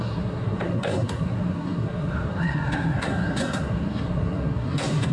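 Irregular sharp clicks and knocks, about eight, coming in small clusters roughly a second in, around three seconds in, and near the end, over a steady low hum.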